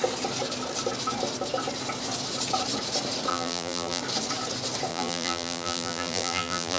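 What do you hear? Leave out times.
Oil filter housing cap on a BMW N62 V8 being unscrewed by a gloved hand: faint scraping and small irregular clicks.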